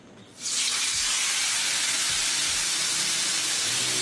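Marinated chicken fillet sizzling loudly on a hot, oiled cast iron grill pan. The sizzle starts suddenly a little under a second in, when the fillet goes onto the pan, and then holds steady.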